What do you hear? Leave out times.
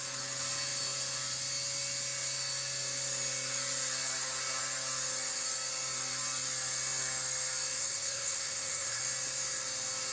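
Align T-Rex 250 DFC Pro electric RC helicopter hovering: a steady high whine from the motor over the buzz of the spinning rotor blades.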